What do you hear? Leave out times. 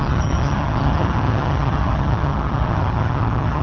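Outdoor ambience on an empty railway platform: a steady low rumble.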